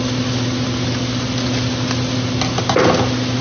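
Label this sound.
scissors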